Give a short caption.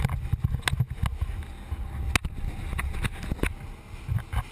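Rigid inflatable boat running fast over a choppy sea: a steady rush of engine and water, with heavy bursts of wind buffeting the microphone and scattered sharp knocks. The sound is heard through a waterproof camera housing.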